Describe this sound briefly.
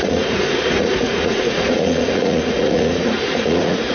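Electric hand mixer running steadily, its beaters churning a thick creamed butter, sugar and egg mixture in a stainless steel bowl.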